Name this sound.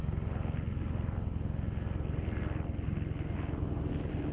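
helicopter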